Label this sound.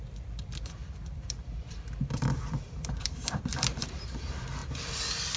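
paper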